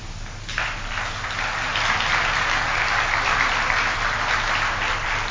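Audience applauding, starting about a second in, holding steady, and thinning out near the end.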